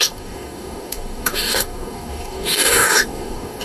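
Close-up eating sounds from a person sucking meat off a bone: a sharp mouth smack just after the start, a few small wet clicks, and a louder half-second breathy suck about three seconds in.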